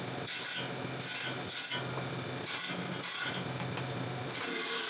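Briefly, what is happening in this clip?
A bench-mounted power saw with a thin vertical blade runs with a steady low hum.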